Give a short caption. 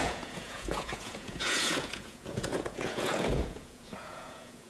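A taped cardboard shipping case being opened: packing tape cut and torn, with cardboard flaps and boxes rustling and scraping in irregular bursts and a couple of sharp clicks.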